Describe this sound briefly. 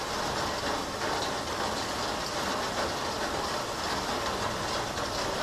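Heavy rain pouring steadily, a dense even hiss of downpour with no thunder.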